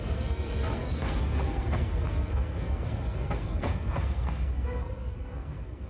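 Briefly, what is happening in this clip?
Empty coal hopper wagons of a freight train rolling past, with a heavy rumble and sharp clicks of wheels over rail joints.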